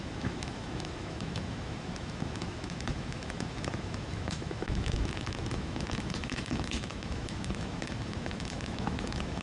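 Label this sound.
campfire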